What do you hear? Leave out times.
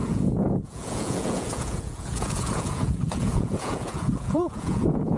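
Skis hissing and scraping through wet spring slush during a fast run, with wind buffeting the camera's microphone.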